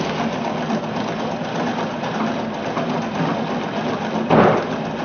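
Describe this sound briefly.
Treadle-driven Singer slant-shank sewing machine stitching free-motion with a spring-loaded darning foot hopping on the fabric and the feed dogs covered: a steady, rapid needle clatter.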